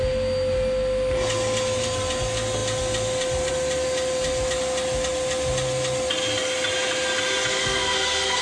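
Workshop fan and bandsaw motors running steadily. A louder motor noise starts about a second in, and a higher whine joins near the end.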